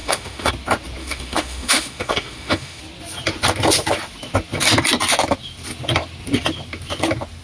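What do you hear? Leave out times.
Irregular clicks, taps and light rattles of small hard parts being handled.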